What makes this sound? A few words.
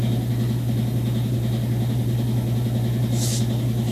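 hum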